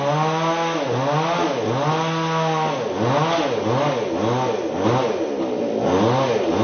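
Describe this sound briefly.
Two-stroke chainsaw running at high throttle while cutting a tree limb.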